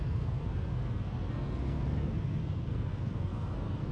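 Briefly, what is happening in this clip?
Steady low rumble of passing road traffic, cars and motorbikes, under the general noise of a busy street market.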